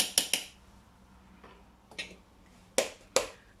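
A metal teaspoon tapped four times in quick succession against the stainless steel mixing bowl of a Thermomix TM6, knocking off the last of the thyme, then two more sharp clicks near the end as the next seasoning is handled.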